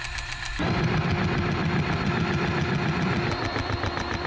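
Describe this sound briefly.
Cordless grease gun running in long bursts with a fast, even pumping pulse and a thin whine as it forces grease into a skid steer's loader-arm pivot fittings.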